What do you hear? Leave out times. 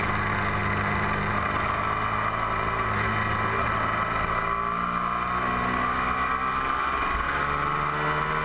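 A 250 cc sport motorcycle engine running at road speed, heard from a camera mounted on the bike, with wind rushing over the microphone.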